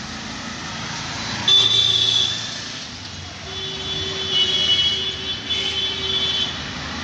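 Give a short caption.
Road traffic noise with vehicle horns.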